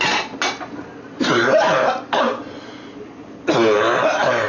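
A man coughing and hacking to clear his throat, in three harsh bursts: a few short ones near the start, then longer ones about one and a half and about three and a half seconds in.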